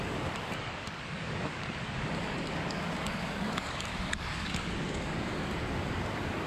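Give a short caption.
Heavy rain falling steadily on a muddy puddle and wet ground.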